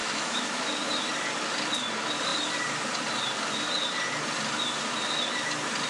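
Screw-press manure dewatering machine running steadily, its motor and auger pressing wet cow dung and pushing out the drier solids: a loud, even mechanical noise.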